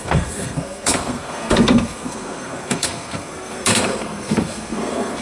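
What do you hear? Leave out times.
A run of about ten hard knocks and clacks at irregular intervals, like objects being handled or bumped.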